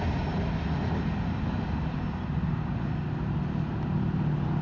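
Freight train's covered hopper cars rolling past: a steady, loud rumble of wheels on rail. A steady low hum grows stronger in the second half.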